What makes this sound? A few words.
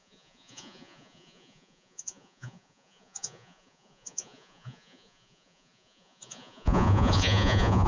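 computer mouse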